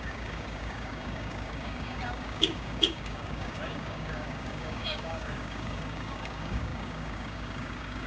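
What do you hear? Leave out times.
Motor vehicle engine idling with a steady low rumble.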